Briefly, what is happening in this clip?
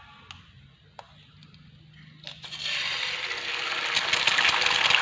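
A few faint taps.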